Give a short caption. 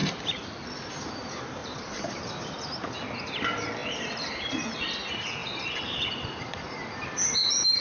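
Birds singing.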